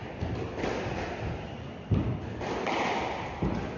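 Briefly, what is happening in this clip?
Squash rally.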